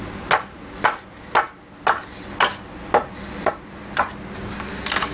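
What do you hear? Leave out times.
Hammer blows splitting a dry Osage orange log along its crack.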